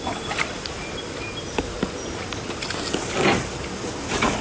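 Light, scattered knocks and handling noises as fish are worked by hand in a large tub aboard an aluminum jon boat, with two louder thumps about a second apart in the second half.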